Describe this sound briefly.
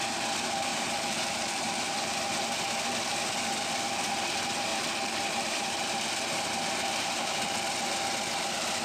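Small farm tractor engine running steadily while it drives a front-mounted vertical conveyor reaper.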